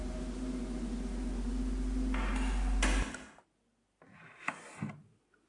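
A film-score drone: a deep steady hum with held tones and a rising hiss swells, then cuts off abruptly about three seconds in. After it, a quiet room with a few faint rustles and light knocks.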